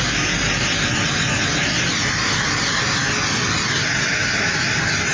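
Small handheld butane torch hissing steadily as it is swept over wet poured acrylic paint, popping the air bubbles and bringing out cells.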